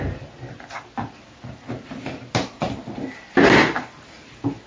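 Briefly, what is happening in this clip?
Small clicks and taps of screws and fingers on a plastic clock back plate as the screws are fitted back in by hand.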